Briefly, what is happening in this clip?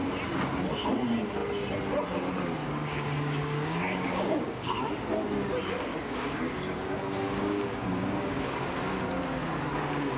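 Stand-up jet ski engine revving up and down over and over as the rider throws it through tight freestyle turns.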